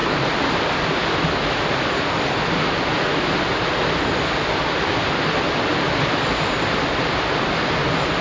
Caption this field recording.
wasserlauf der anger, wasserantrieb des cromford museums, - soundmap nrw, project: social ambiences/ listen to the people - in & outdoor nearfield recordings